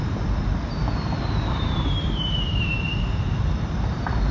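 Distant whistling firework: a thin whistle that slides down in pitch over about two seconds, starting a second in, with a second whistle beginning near the end. A steady low rumble runs underneath.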